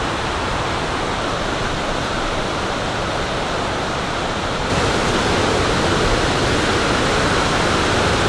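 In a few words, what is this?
waterfall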